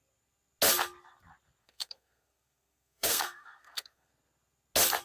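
Rossi R8 air rifle firing lead round-nose pellets: three sharp shots, a little over two seconds apart and then under two, each followed about a second later by a short faint tick.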